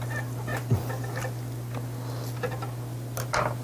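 Knife cutting through a boiled beef tongue on a wooden cutting board: faint soft clicks and a dull knock about a second in, then a sharper knock near the end as the knife is set down on the board.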